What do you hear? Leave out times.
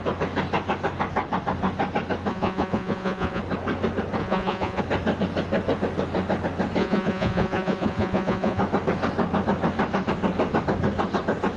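Two-cylinder steam locomotive, BR Britannia Class 4-6-2 No. 70000 'Britannia', working hard to get a 12-coach train up to speed, its exhaust beating in a quick, even rhythm.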